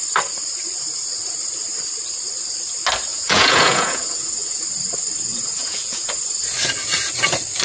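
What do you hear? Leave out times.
Steady high-pitched drone of insects.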